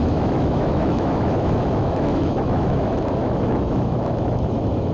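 Off-road motorcycle engine running at speed, loud and steady, mixed with wind buffeting the microphone.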